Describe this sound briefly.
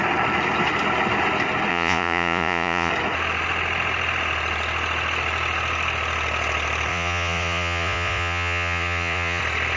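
Deutz-Fahr Agromaxx 50 hp tractor's 3000 cc diesel engine running steadily under load while it drives a rotavator through the soil.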